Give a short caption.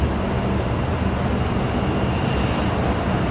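Boeing 737-700's CFM56-7B jet engines running at taxi power as the airliner turns: a steady rumble with a faint high whine.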